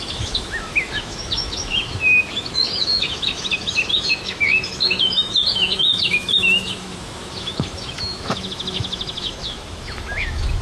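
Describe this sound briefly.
Many small birds chirping and calling continuously, with a few low thumps and sharp knocks from handling on the bank.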